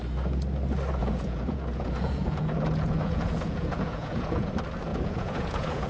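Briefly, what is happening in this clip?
Storm wind and heavy rain buffeting the microphone, a dense crackling hiss of rain over gusting wind noise.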